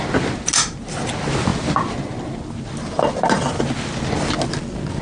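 A folding pocket knife handled and opened, with one sharp click near the start, then smaller clicks, taps and scraping as the blade works at the top of a plastic engine-oil jug to open it.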